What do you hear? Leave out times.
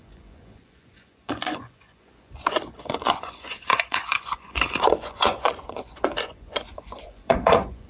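Small plastic cosmetic containers being handled and opened: irregular clicks, snaps, taps and scrapes in clusters.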